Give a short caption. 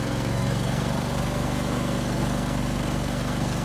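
A John Deere LX277 garden tractor's 17 hp Kawasaki V-twin engine runs steadily while warming up after a cold start.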